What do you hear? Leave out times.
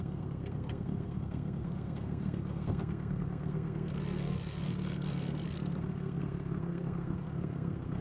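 Boat's outboard motor running steadily.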